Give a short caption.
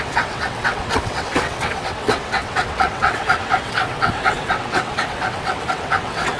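A small terrier panting hard and fast.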